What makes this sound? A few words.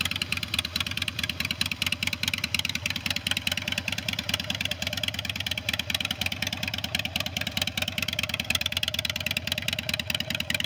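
motorcycle engine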